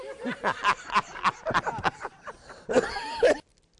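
A man making rapid non-speech vocal sounds with his mouth: sharp clicks among short squealing, bending cries. They stop abruptly about three and a half seconds in.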